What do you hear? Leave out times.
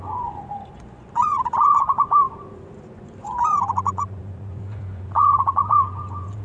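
Zebra dove (perkutut) cooing.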